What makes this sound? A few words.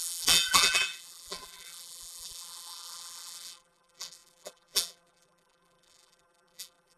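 toilet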